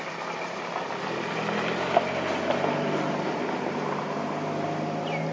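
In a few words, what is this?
vehicle engine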